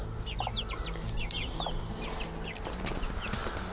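Young chicks peeping in many short, high cheeps that slide downward, with an occasional lower cluck from their mother hen.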